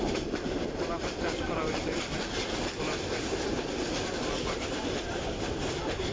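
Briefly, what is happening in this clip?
A train running at speed, heard from aboard: steady running noise of wheels on rails and carriage, even in level throughout.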